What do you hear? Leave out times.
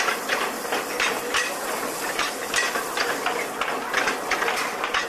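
Narrow-gauge railway wagons rolling slowly over the track.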